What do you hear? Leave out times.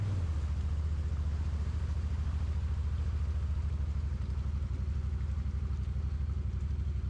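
Side-by-side UTV engine running steadily while riding, a constant low drone heard on board.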